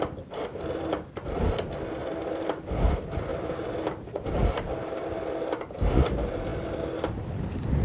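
Rotary telephone dial being turned and whirring back, one digit after another: several short runs of whirring with small clicks, separated by brief pauses.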